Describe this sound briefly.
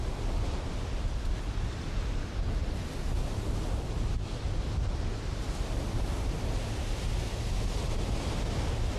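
Strong sea wind buffeting the microphone with a deep rumble, over surf breaking on the beach.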